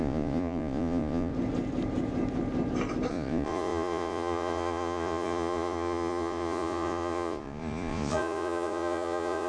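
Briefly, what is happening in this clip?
Locomotive air horn sounding a multi-note chord in long blasts with two short breaks, a warning for a road grade crossing ahead.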